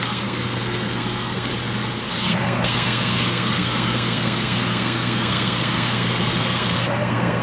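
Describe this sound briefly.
HO scale model freight train running by on sectional track.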